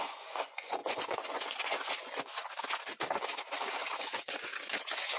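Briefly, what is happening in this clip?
Scissors cutting through a sheet of paper: a dense, irregular run of crisp snips mixed with the rustle of the paper being turned in the hand.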